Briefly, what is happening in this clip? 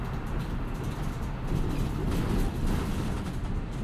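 Cabin noise of a double-decker bus under way: a steady low engine and road rumble, easing slightly a couple of times as it slows.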